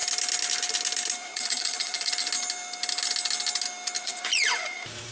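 Hydraulic bottle-jack shop press being pumped to push the center bearing into a polyurethane diff mount bushing: rapid, even metallic clicking and rattling, with a short falling squeal near the end.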